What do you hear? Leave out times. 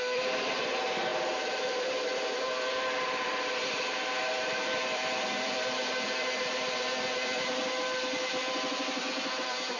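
Sport motorcycle engine revved hard during a burnout, the rear tyre spinning against the floor.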